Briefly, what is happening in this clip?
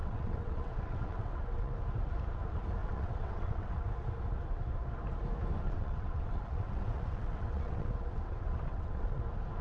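Steady wind rush and low rumble on the camera's microphone while cycling along a paved trail, with a faint steady hum running through it.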